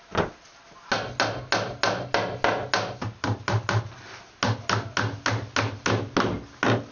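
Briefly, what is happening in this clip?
Hammer driving nails into pine boards in quick runs of sharp blows, several runs with short pauses between them.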